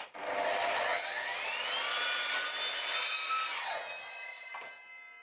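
Evolution R255 SMS-DB+ sliding mitre saw with a multi-material blade starting up with a rising whine, then cutting through a wooden board at a 45-degree bevel for about three seconds. Near the middle the cut stops and the blade winds down, ringing faintly.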